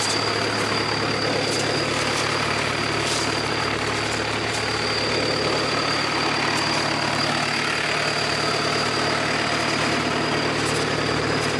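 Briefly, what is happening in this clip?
Engine-driven sprayer running steadily throughout.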